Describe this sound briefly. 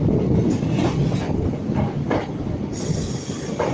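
Moving DEMU passenger train heard from inside the coach: a steady rumble of wheels on rail.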